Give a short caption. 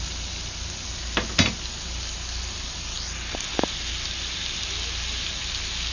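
Sliced sausage, chicken, onion and chili sizzling in a hot wok while a metal spatula stirs them, clinking and scraping against the pan.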